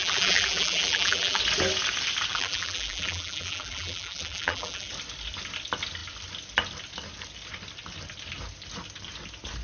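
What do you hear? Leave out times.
Peanuts frying in shallow oil in a wok, sizzling.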